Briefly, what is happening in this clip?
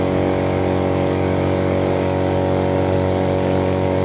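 Air compressor running steadily while a spray gun hisses, spraying polish onto wooden furniture. The hum changes abruptly in pitch and tone several times.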